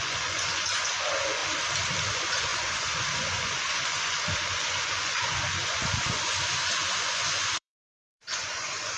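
Steady hiss of background noise with a few faint clicks. The sound cuts out completely for about half a second near the end.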